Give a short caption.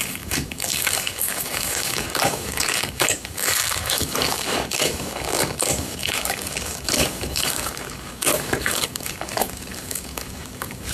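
Hands squishing and pressing glossy slime with foam beads mixed in: an irregular run of sharp, sticky clicks and pops.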